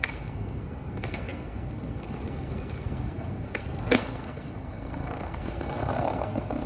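Skateboard wheels rolling over stone paving, growing louder near the end, with a few sharp clacks, the loudest about four seconds in, over a steady low rumble of city traffic.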